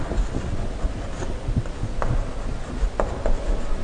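Chalk writing on a blackboard: faint scratching with a few short, sharp taps as the chalk strikes the board.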